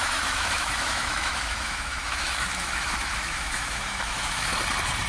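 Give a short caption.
Off-road pickup trucks, a Ford Ranger leading, driving slowly past through snow and muddy slush.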